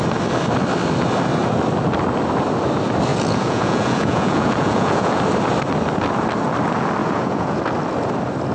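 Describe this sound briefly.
Steady, loud rush of wind buffeting the microphone on a moving scooter, with riding noise underneath.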